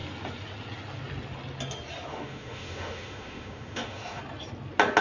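A metal spatula stirring and scraping in an aluminium kadai as a little water is poured into frying spice paste, with a soft steady sizzle. Near the end come a few sharp clinks of the spatula against the pan.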